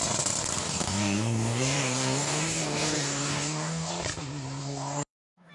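Rally car on a gravel stage sliding past at speed, with gravel and tyre noise at first. The engine then comes in about half a second in, its note climbing and then held on throttle, with a short drop near the end. The sound cuts off abruptly, and another rally car's engine fades in at the very end.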